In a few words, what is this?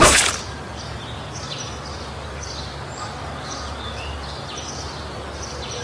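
birds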